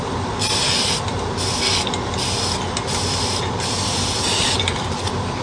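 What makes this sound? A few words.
spray paint can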